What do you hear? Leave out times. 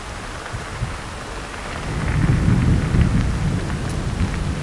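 Wind buffeting the microphone of a camera on a moving bicycle.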